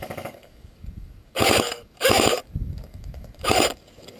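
Airsoft gun firing three short full-auto bursts of rapid clicking shots, each about a third of a second long. A few faint clicks come before the first burst.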